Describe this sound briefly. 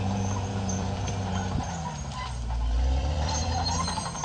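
Caterpillar D6R XL crawler dozer's diesel engine running steadily with a regular throb.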